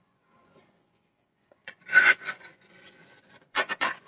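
Slotted steel spoon scraping and stirring across the bottom of a pan with tempering seeds in oil. One loud scrape comes about two seconds in, softer scraping follows, and a second loud scrape comes near the end.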